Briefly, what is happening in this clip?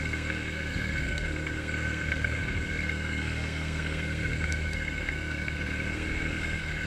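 Quad bike (ATV) engine running while riding over snowy ground.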